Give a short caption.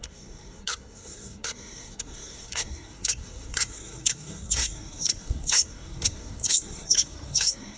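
Birch bow drill squeaking.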